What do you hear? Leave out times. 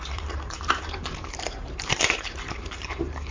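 Dog eating from a plate: irregular wet chewing and smacking with crisp crunches and clicks, and a few dull thumps.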